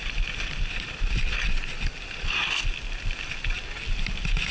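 Wind buffeting the microphone over the crunch of mountain bike tyres rolling fast on a gravel road, with scattered clicks and rattles from the bike over bumps.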